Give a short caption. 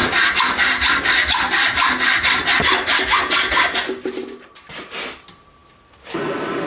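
A hacksaw cutting a steel rod clamped in a vise.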